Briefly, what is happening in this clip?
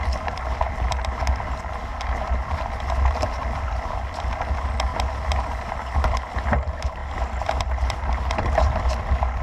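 Mountain bike with knobby tyres rolling over rough grass, picked up by a handlebar-mounted action camera: a steady rumble and rush with frequent small rattles and knocks from bumps in the ground.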